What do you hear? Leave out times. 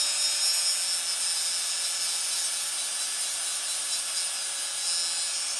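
Power tool running steadily.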